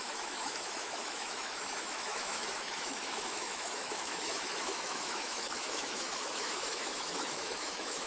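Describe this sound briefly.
Small rocky stream running over stones: a steady, even rush of shallow water, with a steady high-pitched whine above it.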